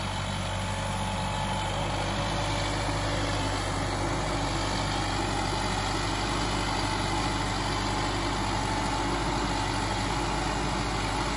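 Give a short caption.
Farm tractor's engine running steadily at low revs while its front loader moves a round hay bale, with a faint steady whine above the engine hum.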